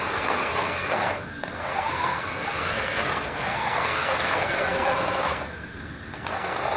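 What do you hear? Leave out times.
Small DC motors of a cardboard remote-control toy auto rickshaw whining as it drives, the pitch rising and falling as the throttle is worked, with short pauses several times as it stops and starts.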